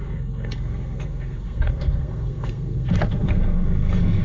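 A low, steady rumble, with a few sharp knocks about two seconds in and a louder knock just after three seconds, after which the rumble grows louder.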